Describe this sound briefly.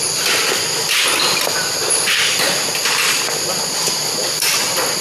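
Steady, high-pitched insect chorus.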